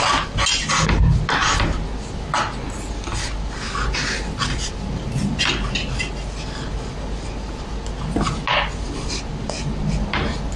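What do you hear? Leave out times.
Metal table knife scraping and tapping on a wooden cutting board as soft cookie dough is cut and lifted.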